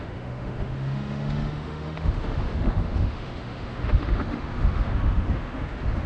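Diesel train running: a steady low engine hum, then from about two seconds in a heavy low rumble with irregular knocks.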